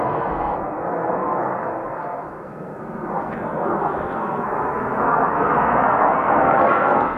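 Formation of Black Eagles KAI T-50B jets flying past with a steady jet-engine rush. It dips about two seconds in, then swells louder toward the end, where a high whine starts gliding slowly downward.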